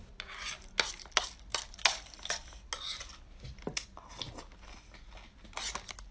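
Metal spoon scooping through a pan of snails in their shells: many sharp clinks and clicks of shell against spoon and pan, with a few short slurps as snails are sucked from the spoon.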